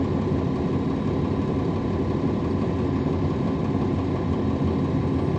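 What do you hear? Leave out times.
Cummins ISL9 inline-six diesel engine of a NABI 40-SFW transit bus, heard from inside the bus, running with a steady, unchanging engine note.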